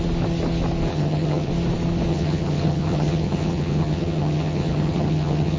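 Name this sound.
outboard motor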